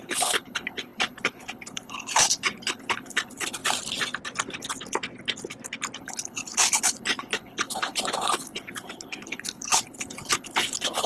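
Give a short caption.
Potato chips (Lay's Texas BBQ) crunched and chewed close to the microphone: a long run of sharp, irregular crunches, some of them loud. Chips also rustle and scrape as they are picked up off the board.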